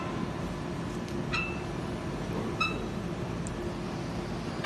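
Light metal-on-metal clinks, three of them a second or so apart, each ringing briefly, over a steady workshop hum; a louder metallic clatter starts right at the end.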